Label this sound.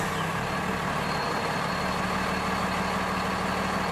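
engine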